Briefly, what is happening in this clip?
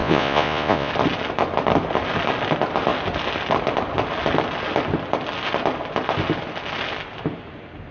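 New Year's Eve fireworks going off across a town.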